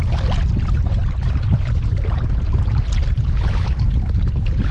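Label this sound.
kayak paddle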